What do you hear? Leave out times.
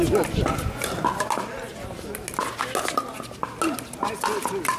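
Pickleball paddles hitting the hard plastic ball: many sharp pops scattered irregularly through the rallies, over people talking.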